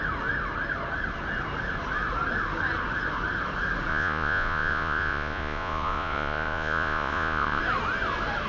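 Emergency vehicle siren switching between a slow rising-and-falling wail and a fast yelp of about three cycles a second, changing pattern several times, over the steady noise of street traffic.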